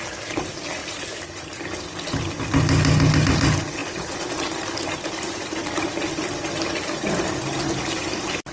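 Thick beef-and-yogurt masala sizzling and bubbling in oil in a frying pan as it is fried down, the stage where the yogurt dries and the oil separates, a sign the pasanda is nearly done. About two and a half seconds in there is a louder burst of noise lasting about a second.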